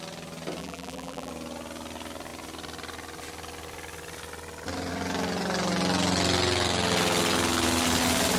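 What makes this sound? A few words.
toy motor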